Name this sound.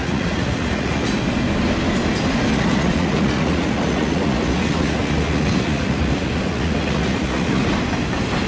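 freight train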